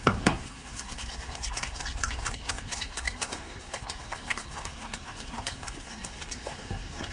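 Rapid, irregular clicking and ticking, with two louder knocks about half a second in.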